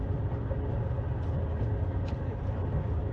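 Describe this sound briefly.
Small boat's outboard motor running steadily at trolling speed: a constant low drone with a faint hum above it.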